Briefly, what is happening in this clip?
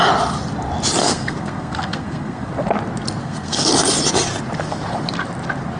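Close-miked eating sounds: soft sheep brain in chili oil squished by gloved hands, sucked and chewed with wet smacks and clicks.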